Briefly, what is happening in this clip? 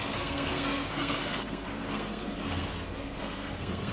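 Old textile machinery in a wool mill running: a steady mechanical clatter of gears and rattling parts.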